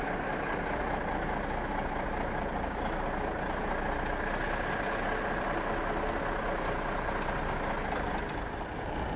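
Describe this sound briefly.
The 1984 Freightliner cab-over's Cummins diesel engine running as the truck drives down a gravel road, under steady tyre and wind noise on the outside-mounted microphone.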